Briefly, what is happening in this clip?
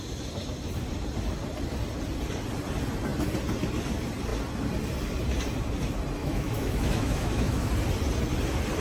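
Freight train's autorack cars rolling past close by: a steady rumble of steel wheels on rail, with scattered clicks as wheels cross rail joints.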